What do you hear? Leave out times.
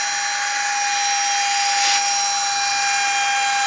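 Small electric air pump running with a steady high whine, inflating the air mattresses for the tent.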